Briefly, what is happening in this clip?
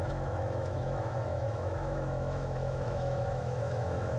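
Side-by-side UTV engine running steadily under way, a constant low rumble with a droning note above it.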